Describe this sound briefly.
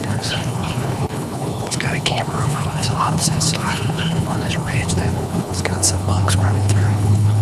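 A man whispering in short hushed phrases.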